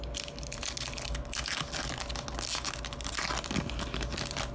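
Foil wrappers of trading-card packs crinkling and tearing as they are handled and ripped open by hand, in an irregular run of sharp crackles.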